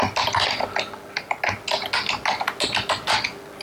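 Computer keyboard being typed on: a quick, uneven run of faint key clicks as two words are entered into a form.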